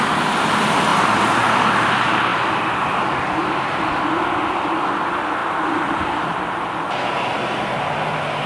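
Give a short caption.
Renault Austral mild-hybrid SUV with a 1.3-litre four-cylinder petrol engine driving past.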